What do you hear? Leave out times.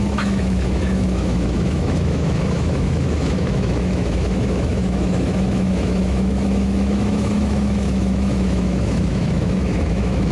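Truck engine running steadily while driving, with a constant low drone, heard from inside the cab.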